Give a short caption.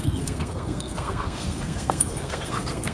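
A Staffordshire bull terrier–Rhodesian ridgeback cross and a cockapoo puppy play-fighting, heard mostly as panting and scuffling.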